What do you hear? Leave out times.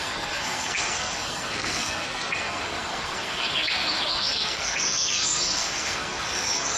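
Songbirds singing.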